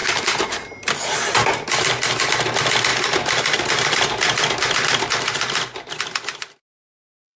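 Typewriter typing: a rapid run of key strikes with a short pause about half a second in, stopping abruptly near the end.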